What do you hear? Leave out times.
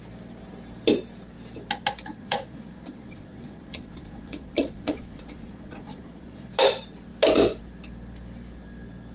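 Screwdriver turning the mounting screws of a new toggle light switch into its wall box: scattered small metallic clicks and knocks.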